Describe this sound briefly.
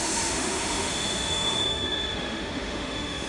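Thalys high-speed train rolling slowly on curved station track, its wheels squealing.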